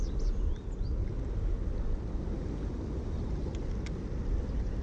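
Wind buffeting the microphone over the steady rush of a fast-flowing stream, mostly a low rumble. A few short high chirps come right at the start, and a couple of faint clicks come near the middle.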